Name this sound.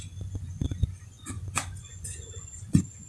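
hive box handling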